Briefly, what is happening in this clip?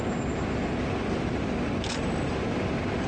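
Steady street traffic noise.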